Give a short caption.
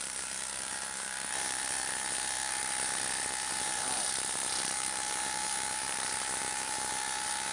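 Makita 12-volt brushless impact driver on its highest speed, hammering without a break as it drives a half-inch, 4-inch lag screw into a log through a socket.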